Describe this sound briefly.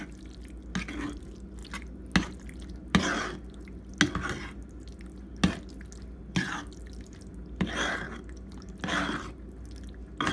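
Metal spoon stirring thick meat sauce in a cast-iron skillet.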